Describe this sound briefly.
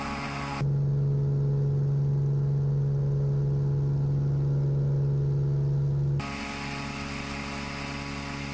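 Cessna 210 Centurion's six-cylinder piston engine and propeller coming up to full power for the takeoff roll.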